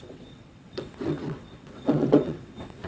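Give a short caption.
Scattered light knocks and clicks of hard plastic being handled as the star-patterned dome cover is fitted onto the night-light projector.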